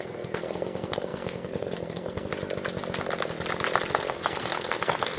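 Two-stroke chainsaw idling: a steady, rapid putter after the throttle has been let off.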